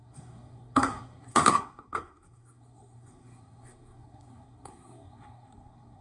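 Three sharp knocks about a second apart early on as a plastic-cased USB tester is picked up off a wooden table, then light handling and rubbing with one small click. A faint steady low hum and a thin high tone sit underneath.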